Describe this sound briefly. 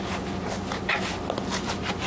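Fluffy shaving-cream slime being squeezed and stretched by hand, giving irregular sharp clicks and pops of trapped air, some much louder than others, over a steady low hum.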